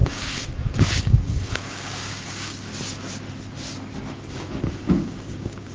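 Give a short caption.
Hands rubbing and working over skin and hair during a head massage.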